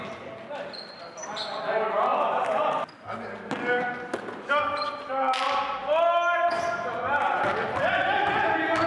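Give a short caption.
A basketball bouncing repeatedly on a hardwood gym floor, mixed with players' voices and calls echoing in a large gym.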